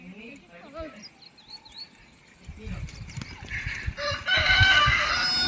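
A rooster crowing faintly in the second half, one held call, over a low rumble that builds from about halfway. Small birds chirp faintly near the start.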